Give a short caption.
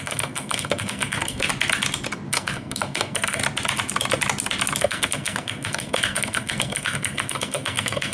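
Typing on an Armaggeddon MKA-5R mechanical keyboard with blue switches.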